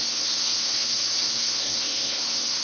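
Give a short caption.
Water spraying steadily at a car wash, an even hiss with no breaks.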